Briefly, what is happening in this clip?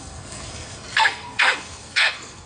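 A 3½-month-old Boston Terrier puppy barking at a soccer ball: about ten short, sharp, high-pitched barks in irregular bursts.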